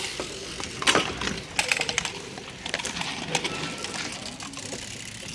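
Bike polo play: irregular sharp clacks and knocks of mallets hitting the ball and one another, with bicycles rattling over the court, loudest about a second and one and a half seconds in.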